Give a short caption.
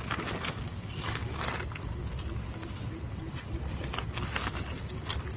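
Steady high-pitched chorus of insects singing in the forest, with faint scraping and rustling as a knife digs mushrooms out of soil and dry leaves.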